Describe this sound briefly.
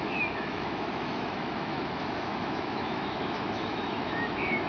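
A steady rushing noise with short bird chirps over it.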